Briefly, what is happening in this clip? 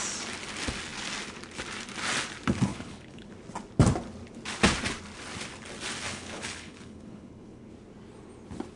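Cardboard shipping box being opened by hand: packing tape torn and flaps, paper and packing material rustled and crinkled in irregular bursts.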